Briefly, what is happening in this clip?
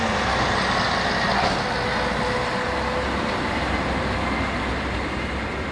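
Tka7 rail truck's diesel engine pulling away with two coaches and passing close by.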